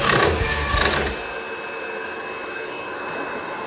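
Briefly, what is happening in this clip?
CNC router spindle with a quarter-inch down-cut bit cutting parts out of a bamboo panel, with a dust-extraction vacuum running.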